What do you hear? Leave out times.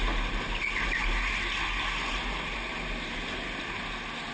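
Go-kart engine running through laps of an indoor track.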